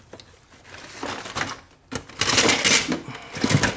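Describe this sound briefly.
Clattering and rattling handling noise as a soldering iron and the RC truck are picked up and moved about on a wooden workbench.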